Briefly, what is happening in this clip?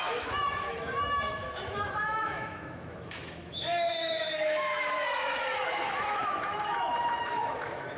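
Many girls' voices calling out and chattering over one another in an echoing gymnasium, with balls bouncing on the hardwood floor.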